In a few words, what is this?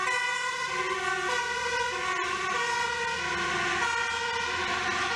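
siren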